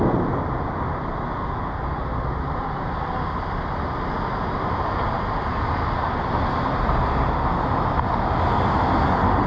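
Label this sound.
traffic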